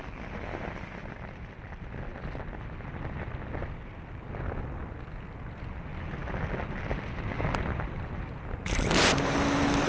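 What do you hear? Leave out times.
Airflow rushing and buffeting over the onboard camera's microphone as the ParkZone Radian electric motor glider flies, a gusty hiss that rises and falls.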